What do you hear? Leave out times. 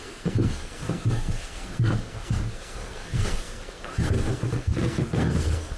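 Low, indistinct talking in a small room, mixed with footsteps and bumps from walking and handling the camera.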